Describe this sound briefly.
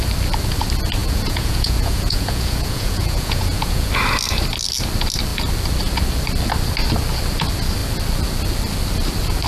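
Fingers unscrewing the front drag knob of an Okuma Avenger spinning reel make faint scattered clicks and a few short scratchy rubbing sounds.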